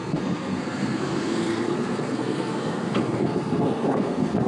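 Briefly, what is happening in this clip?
Steady road traffic noise, with a few short light knocks scattered through it.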